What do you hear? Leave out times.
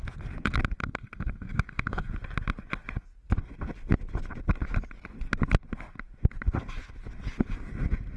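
A dog's long white fur rubbing and scraping against a GoPro camera worn on its body. It makes a dense crackling rustle full of small irregular clicks as the dog moves about.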